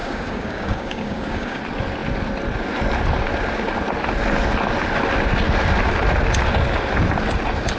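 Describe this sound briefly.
Riding noise from an enduro e-bike on a dirt trail: wind buffeting the microphone over tyre rumble, with scattered clicks and rattles from the bike.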